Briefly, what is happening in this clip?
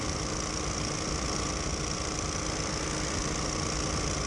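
Powered parachute's engine and pusher propeller running steadily at cruise in flight, a loud, even drone heard from the airframe.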